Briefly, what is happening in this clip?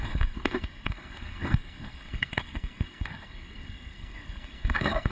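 A river rushing steadily under a wooden suspension bridge.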